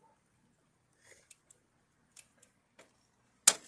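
Sparse light clicks, then two sharp knocks close together near the end, from someone handling a smashed desktop computer tower; no fan or drive starts up, so the machine is dead.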